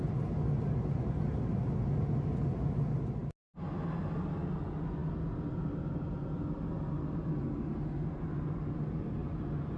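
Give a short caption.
Steady drone of an Airbus A330-200 in flight, heard inside the cabin: a low engine hum under a hiss of airflow.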